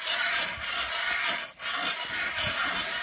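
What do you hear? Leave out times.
Hand ice auger being turned into lake ice, its blades scraping and rasping continuously with a couple of brief pauses. The auger is not biting into the ice well.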